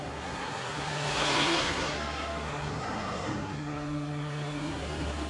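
Road traffic: a car drives past close by, swelling to its loudest about a second and a half to one and a half seconds in and then fading away, over a steady low hum.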